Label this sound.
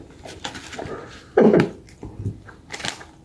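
eating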